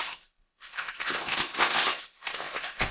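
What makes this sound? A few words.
plastic wrapper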